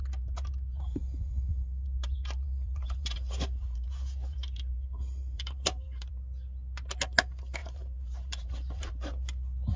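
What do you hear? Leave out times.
Scattered metallic clinks and clicks of hand tools, sockets and spanners being handled.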